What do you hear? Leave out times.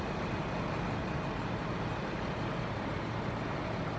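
Cummins ISC 8.3-litre inline-six diesel of a 2009 Freightliner M2 bucket truck running steadily.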